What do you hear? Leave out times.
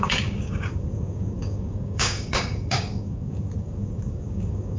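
Raw eggs cracked one by one against the handle of a metal whisk over a stainless steel bowl.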